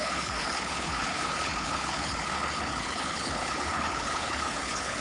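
Large intercity coach's diesel engine running low as the bus pulls slowly past close by, with a steady high whine over the rumble.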